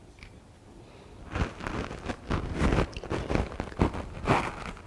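Crunching and chewing close to the microphone, in bursts about twice a second starting about one and a half seconds in: the priest eating the Communion host.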